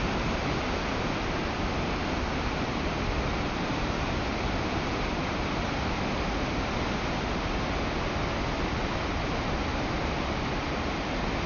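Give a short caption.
St. Louis River rapids running high, a steady rush of whitewater pouring over and between rock ledges.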